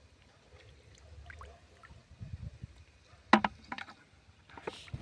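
Wading through shallow pond water: sloshing steps, with a few sharp splashes in the second half, the loudest about three and a half seconds in.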